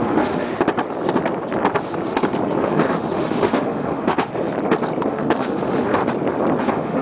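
Alpine slide sled running down its track at speed: a continuous rough rumble with frequent clicks and rattles.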